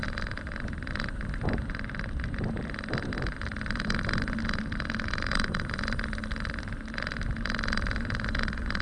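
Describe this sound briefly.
Bicycle riding along an asphalt trail: steady tyre and wind noise with a low rumble on the microphone, and scattered clicks and rattles over bumps in the pavement.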